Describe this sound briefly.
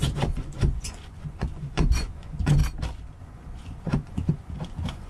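Rotted, water-soaked wood and debris being pulled and scraped out of a motorhome's cab-over bunk, as irregular knocks, scrapes and clicks.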